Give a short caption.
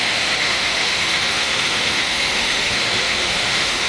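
Band sawmill blade cutting lengthwise through a teak beam, a steady high-pitched sawing hiss over the machine's running motor.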